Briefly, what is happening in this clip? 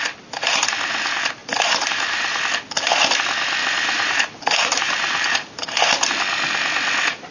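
A Western Electric rotary Trimline telephone being dialed: the rotary dial pulled round and running back several times, with dialing noise coming in spurts.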